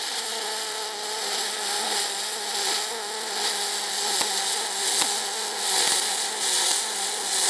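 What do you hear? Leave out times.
MIG spool-gun arc welding aluminum with .030 wire.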